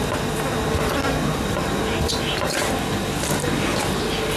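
Fingers mixing cooked rice with a bitter gourd and potato fry on a metal plate. Soft squishes and light scrapes and clicks against the plate come irregularly, the sharpest a little past halfway, over a faint steady hum.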